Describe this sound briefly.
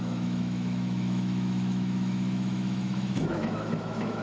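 Hobart 4046 meat grinder's 5 HP three-phase motor running empty with a steady hum.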